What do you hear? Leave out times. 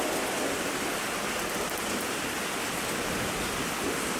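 Rain falling steadily, an even, unbroken hiss with a low rumble underneath.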